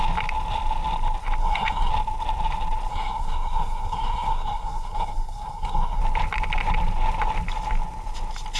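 Wind rumbling on the microphone on open ice, with a steady high-pitched whine and a few light clicks.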